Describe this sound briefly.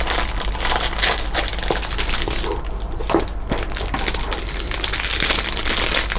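Clear plastic bag crinkling without a break as a microphone in its bag and its coiled cable are handled and lifted out of their case.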